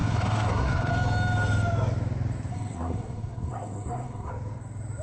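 A loud low rumble that fades away after about two seconds, with one long drawn-out animal call over it, then a few short animal calls.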